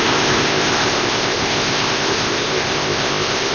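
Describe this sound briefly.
Tall waterfall falling steadily: a constant, even rush of water.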